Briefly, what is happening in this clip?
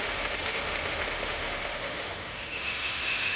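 Hot water hissing as boiled, chopped banana flower is drained from an aluminium kadai into a plastic colander.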